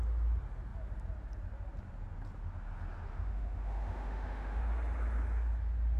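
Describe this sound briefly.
Road traffic: a steady low rumble.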